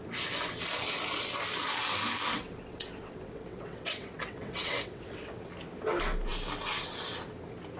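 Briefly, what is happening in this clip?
Two people slurping cold spicy bibim noodles (bibimmyeon) off chopsticks.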